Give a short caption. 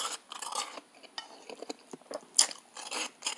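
Close-up chewing and crunching of a mouthful of soft, snow-like ice: a dense run of irregular crisp crackles, with louder bursts now and then.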